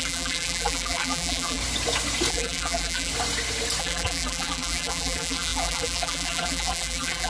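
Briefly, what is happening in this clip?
Kitchen tap running into the sink while hands are washed.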